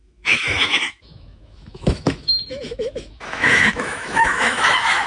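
A dog making short vocal sounds, including a brief wavering whine about three seconds in.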